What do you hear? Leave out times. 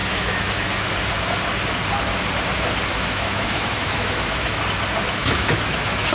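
CX-DTJ automatic bottle labeling machine running, a steady motor and conveyor hum.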